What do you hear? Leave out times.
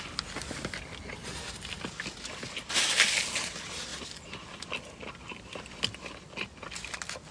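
Chewing a mouthful of biscuit breakfast sandwich close to the microphone: soft, irregular crunching and mouth clicks.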